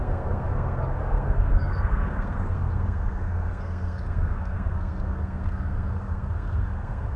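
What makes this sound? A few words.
aircraft engine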